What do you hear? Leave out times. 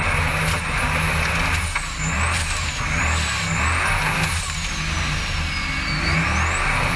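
A Formula Offroad unlimited-class buggy's engine revving hard under load, with a high whine rising and falling with the revs as the throttle is worked.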